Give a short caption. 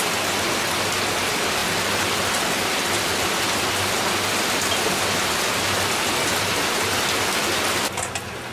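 Heavy rain falling steadily.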